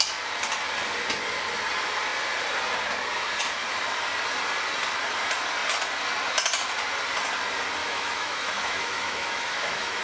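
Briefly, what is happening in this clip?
Handheld electric mixer running steadily, its beaters churning a thick mixture in a stainless steel bowl, with a few sharp clicks here and there as the beaters knock the bowl.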